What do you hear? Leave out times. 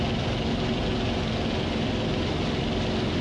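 Yak-3 fighter's piston engine and propeller running steadily at constant pitch, heard from inside the closed cockpit with a thick wash of air noise.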